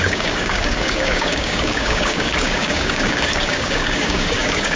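Water trickling steadily into a small backyard fish pond, a soft continuous splashing with a few faint ticks.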